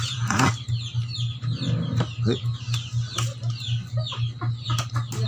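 High-pitched, quickly falling peeping calls from birds, several a second, with a steady low hum underneath. Spoons and forks click against plates now and then.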